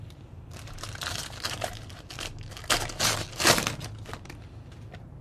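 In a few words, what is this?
card pack wrapper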